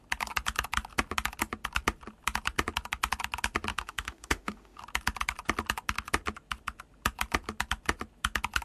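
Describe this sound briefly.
Mechanical keyboard typing.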